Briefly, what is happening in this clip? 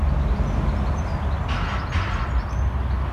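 Steady low background rumble.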